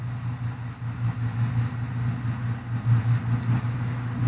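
A steady low mechanical hum with a gently pulsing beat and a faint hiss above it.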